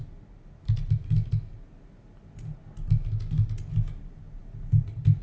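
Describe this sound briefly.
Typing on a computer keyboard in irregular bursts of key clicks, with short pauses between them.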